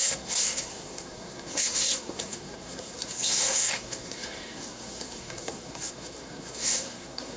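A bone folder rubbing along folded paper over chipboard, creasing the corners: about four short, faint scratchy strokes with pauses between them.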